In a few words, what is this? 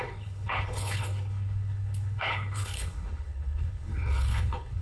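bolts and tools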